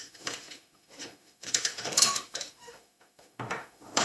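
Irregular metal clinks and scrapes as a drive belt is worked out of the pulleys and brackets of a walk-behind lawn mower's drive by hand, with a louder clatter of tools on the workbench near the end.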